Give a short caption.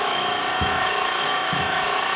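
A steady mechanical whir, like a motor running continuously, with several pitches held throughout.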